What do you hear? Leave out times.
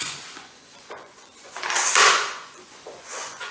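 Black plastic Scalextric slot-car track sections being handled and fitted together on a wooden floor: a series of knocks and scrapes.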